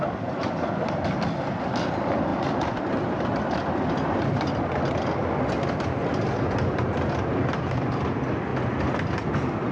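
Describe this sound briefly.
A 10.25-inch gauge 2-4-2T miniature steam locomotive and its carriages running past.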